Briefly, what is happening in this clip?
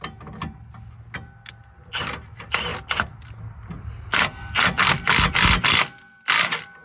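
Hand ratchet clicking in short runs as it winds the forcing screw of a Lisle 40100 hub bearing puller, drawing a rear hub bearing assembly out of its knuckle.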